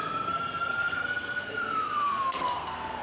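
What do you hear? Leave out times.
Police vehicle sirens.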